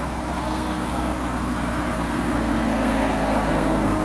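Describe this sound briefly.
A distant engine humming steadily and slowly growing louder as it approaches.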